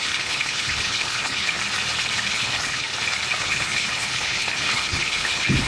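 Venison tip roast searing in hot vegetable oil in a skillet: a steady sizzle as the meat browns, with a few soft low thuds underneath.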